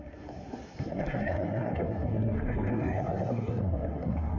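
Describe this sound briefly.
Muffled underwater rumble and water noise picked up through a camera's waterproof housing.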